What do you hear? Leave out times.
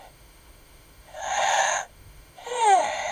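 FurReal Koala Luv Cub toy playing its recorded breathing sound: a short breath in.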